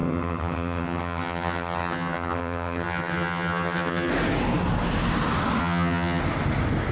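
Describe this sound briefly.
Distant diesel multiple unit, an Alstom Coradia LINT 41 railcar, running past.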